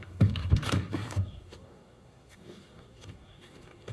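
Handling noise from a tire inflator being taken apart: a cluster of plastic clicks and knocks in the first second and a half as the motor-and-pump assembly is lifted out of its plastic case, then only a few faint ticks.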